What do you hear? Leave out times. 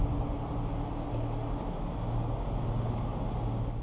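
A steady low mechanical hum.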